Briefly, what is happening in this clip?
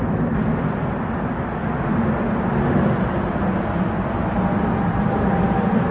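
Jet engines of a twin-engine airliner climbing out after takeoff, passing nearly overhead: a steady noise that grows louder throughout.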